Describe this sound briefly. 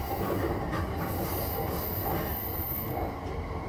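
JR Yamanote Line E235-series electric train running, heard from inside the front car: a steady rumble of wheels on track.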